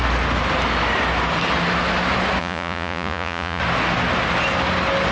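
Steady outdoor background noise: a low rumble and hiss, with a faint low hum coming in about a second in.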